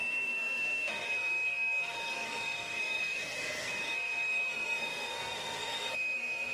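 DeWalt cordless handheld blower running at a steady speed: a high whine over a rush of air. The pitch steps down slightly about a second in.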